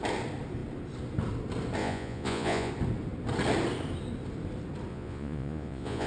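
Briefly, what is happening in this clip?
Squash rally.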